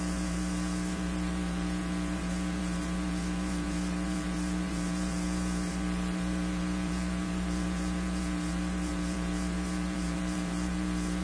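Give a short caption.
Steady electrical mains hum with many overtones, over a faint hiss.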